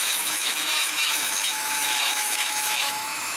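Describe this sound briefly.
Dremel rotary tool with a small abrasive stone running steadily and grinding down the heads of brass brake-shoe rivets. The scraping grind comes and goes as the stone is pressed on and eased off.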